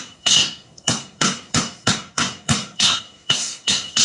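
Blacksmith's hand hammer striking a glowing bar of chainsaw chain on an anvil, about three blows a second with a short metallic ring after each, with a brief pause near the start. The blows are working the billet solid, so the chain becomes one piece.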